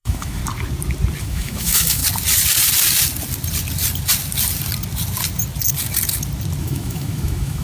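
Weimaraner chewing on a wooden stick: scattered crunching and cracking, with a denser run of crunching about two and a half seconds in.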